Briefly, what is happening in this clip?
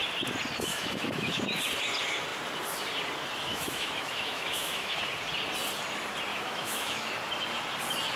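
A chorus of small birds chirping and twittering in the trees, a dense steady chatter throughout.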